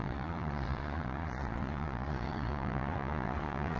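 Steady city street background noise: a low traffic rumble with no distinct events.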